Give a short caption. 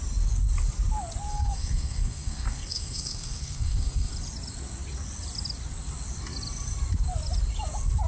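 Steady high-pitched insect drone with scattered short bird chirps and calls.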